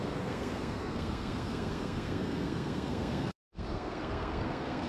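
Breaking surf with wind rushing on the microphone, a steady loud noise that cuts out completely for a moment about three and a half seconds in.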